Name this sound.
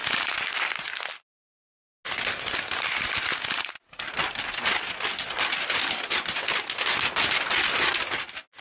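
paper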